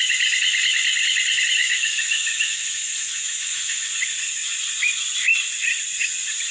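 Wild animal calls. A fast pulsed trill stops about two and a half seconds in, a few scattered chirps follow near the end, and a steady high hiss runs underneath throughout.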